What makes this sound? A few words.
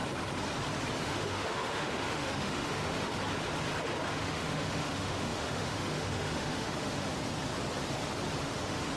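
river water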